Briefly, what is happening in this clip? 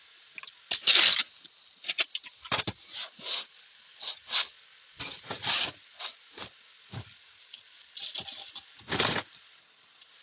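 Paper wrapping and clear plastic stretch film rustling and crackling in irregular short bursts as a parcel is wrapped and handled.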